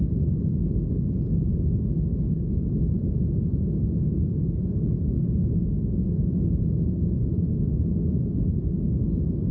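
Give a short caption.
Steady low rumble inside a Boeing 737's cabin during the climb after takeoff: engine noise mixed with the rush of air over the fuselage, even throughout.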